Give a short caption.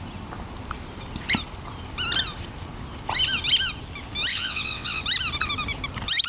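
Rubber squeaky toy football squeaking rapidly as a Dalmatian chews it. The squeaks come in quick high runs.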